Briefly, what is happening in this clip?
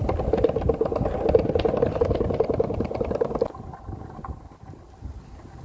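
Longboard wheels rolling over brick pavers.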